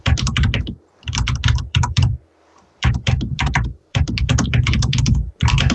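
Typing on a computer keyboard: quick runs of keystrokes with short pauses, about half a second in and again around two and a half seconds in.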